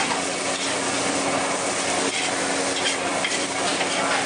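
Rice vermicelli sizzling in a hot wok as it is stir-fried, with a metal spatula and a wooden fork scraping and tossing it against the wok. A steady low hum runs underneath.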